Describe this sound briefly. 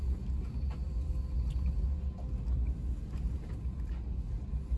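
Amtrak Acela train running, heard inside a passenger car: a steady low rumble with faint whines that come and go and a few sharp clicks.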